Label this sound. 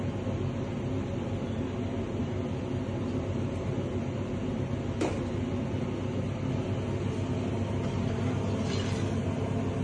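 spoon on pan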